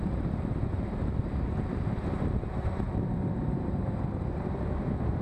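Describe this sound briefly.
Small camera drone's electric motors and propellers whining in flight, several tones shifting in pitch as it manoeuvres, with wind rushing over its onboard microphone.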